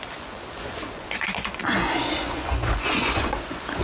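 A few sharp clicks about one and a half seconds in, followed by short rustling handling noises, as things are moved about on a craft desk.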